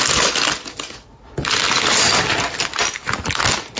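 Thin plastic bag of Lego bricks crinkling as it is pulled open, with a short pause about a second in, then more crinkling and light clicks of the plastic pieces tumbling out onto the table.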